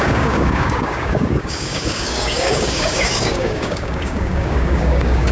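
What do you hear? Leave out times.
City bus engine running with road noise, mixed with knocks of a handheld phone as someone climbs aboard.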